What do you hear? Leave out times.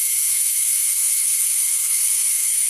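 Steady machine whir of a power inverter and the appliances it is running under a load of about 300 watts.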